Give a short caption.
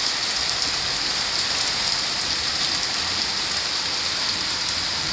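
Steady rain hissing down throughout.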